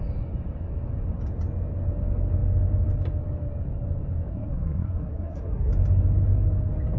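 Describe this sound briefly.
Volvo FH 460 truck's 13-litre straight-six diesel and road noise heard from inside the cab: a steady low rumble as the truck slows.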